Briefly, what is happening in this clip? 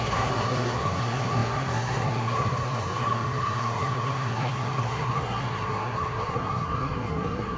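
NJ Transit bilevel commuter coaches rolling past at close range.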